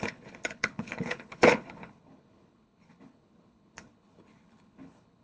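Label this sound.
packaging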